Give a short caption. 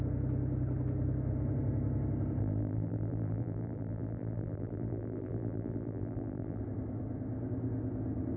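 Truck's diesel engine running as it drives slowly in traffic, heard from inside the cab as a steady, muffled low drone.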